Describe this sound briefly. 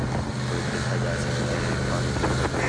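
Airboat's engine and big air propeller running as a steady low drone as the boat skims across shallow floodwater.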